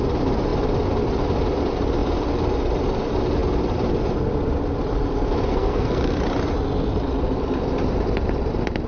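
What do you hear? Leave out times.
Go-kart's small engine running steadily under load as it drives at speed, with rumbling wind noise on the microphone.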